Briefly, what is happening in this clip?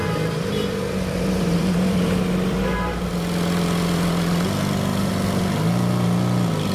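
Lamborghini Centenario's naturally aspirated V12 idling steadily, with several short throttle blips that swing the pitch up and back down.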